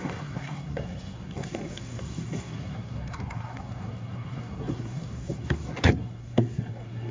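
Kayak paddling: paddle blades working the water, with a few sharp knocks of the paddle against the kayak late on, over a steady low hum.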